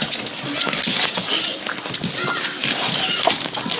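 Five-week-old puppies mouthing and chewing a rubber Kong toy on a tile floor: irregular small clicks and knocks, with a few soft puppy grunts.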